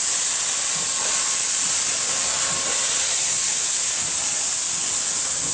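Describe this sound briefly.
Norfolk and Western #475 steam locomotive venting steam.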